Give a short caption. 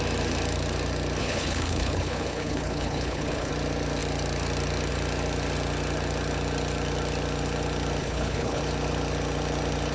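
Old Vermeer stump grinder's engine running steadily.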